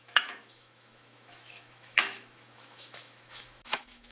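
Plywood pieces being handled and set down on the shop's work surfaces: a few separate light wooden knocks, the loudest about two seconds in, over a faint low steady hum.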